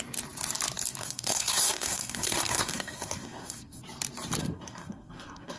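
A trading card pack's wrapper being torn open and crinkled by hand: a burst of dense crackling from about half a second to two and a half seconds in, then a few lighter rustles and clicks.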